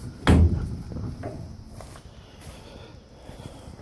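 A single heavy thump on the horse trailer's body about half a second in, ringing briefly, followed by faint scuffing and small knocks.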